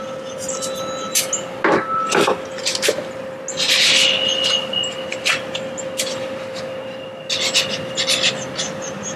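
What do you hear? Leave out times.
Tape pulled off the roll and torn in short scratchy rips.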